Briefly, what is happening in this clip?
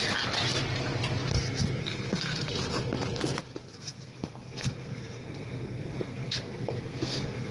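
Scattered clinks and knocks of spoons against plates and bowls as people eat, over a steady low hum.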